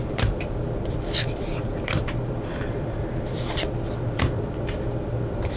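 Cardboard trading cards from a 2021 Topps Heritage baseball pack being flipped through one at a time, with soft sliding rustles and three sharp card snaps about two seconds apart as cards come off the stack.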